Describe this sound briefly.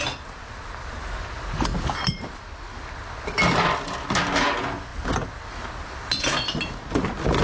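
Aluminium drink cans and glass bottles clinking and clattering, tossed one after another onto a heap of collected cans and bottles.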